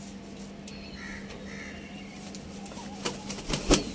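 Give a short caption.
Chickens clucking.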